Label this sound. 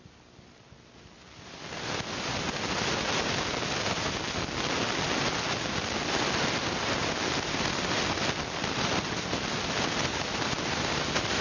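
hiss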